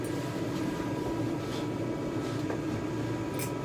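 A few faint, brief snips of grooming scissors cutting a dog's facial hair at the eye corner, the clearest near the end, over a steady low background hum.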